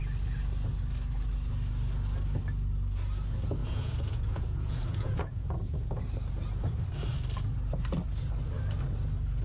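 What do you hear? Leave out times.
A motor engine running steadily under way.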